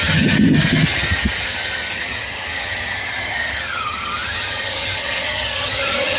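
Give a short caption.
WLtoys V353 quadcopter's electric motors and propellers whining in flight, the pitch rising and falling as the throttle changes, with wind gusting on the microphone.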